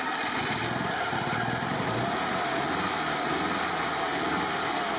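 UAZ off-roader's petrol engine caught and running steadily after being cranked; its engine-driven fuel pump has broken off, so fuel is being pumped by hand.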